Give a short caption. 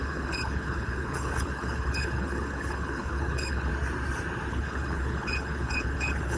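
Short, identical high beeps from a 3D printer's touchscreen as the Z-offset plus button is tapped, six in all.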